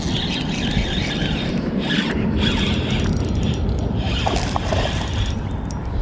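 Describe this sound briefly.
Spinning reel being cranked in spells, its gears and bail whirring as a hooked fish is wound in, over a steady low rumble of wind on the microphone.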